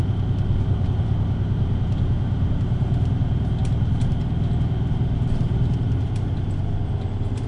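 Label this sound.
bus engine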